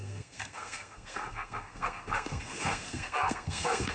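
A husky panting in quick, rhythmic breaths, about three a second, growing louder toward the end. A low steady hum cuts off about half a second in, before the panting begins.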